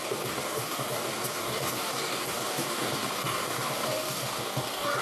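Diesel farm tractor engine running at low speed as the tractor rolls slowly past, with a steady, even clatter.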